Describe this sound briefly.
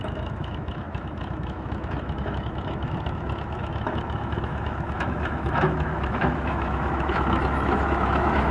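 Belarus 510 tractor's diesel engine running steadily under load as it pulls a loaded trolley.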